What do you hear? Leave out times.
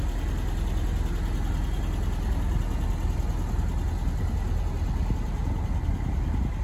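Nissan Vanette truck's engine idling steadily.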